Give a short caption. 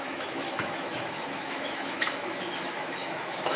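Small aviary finches chirping in scattered short calls over a steady hum, with a few sharp metal clicks from a door bolt latch and padlock being fastened.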